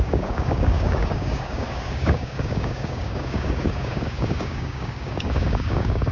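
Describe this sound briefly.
Dust devil's gusting wind buffeting the microphone in a heavy low rumble, with many scattered knocks and clatter as crates and produce are thrown about.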